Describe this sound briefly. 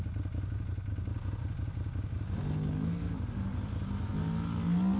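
Side-by-side UTV engines revving up and down.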